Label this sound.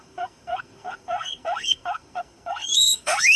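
guinea pig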